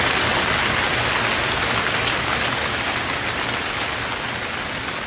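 Steady heavy rain falling, an even hiss that slowly fades away.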